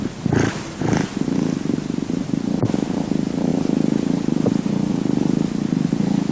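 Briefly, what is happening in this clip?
Kitten purring close to the phone.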